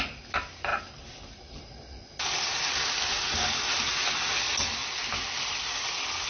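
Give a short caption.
Sliced pork frying in a coated frying pan and being stirred with a spatula so its fat renders out.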